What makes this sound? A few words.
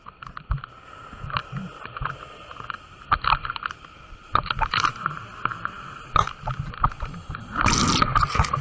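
underwater camera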